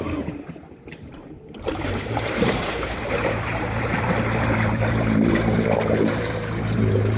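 A boat motor's steady hum with water trickling and splashing. It drops away briefly near the start, then comes back and runs on.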